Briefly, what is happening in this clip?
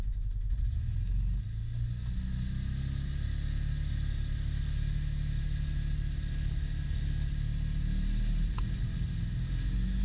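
Polaris Ranger 570 UTV's single-cylinder engine running under load while plowing deep snow, heard from inside the cab.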